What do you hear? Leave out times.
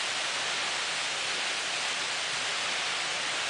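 Fast river water rushing steadily through the Eisbach's standing wave: an unbroken hiss of churning whitewater.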